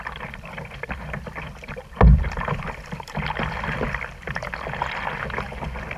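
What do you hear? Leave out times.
Kayak being paddled: paddle splashes and water sloshing against the plastic hull.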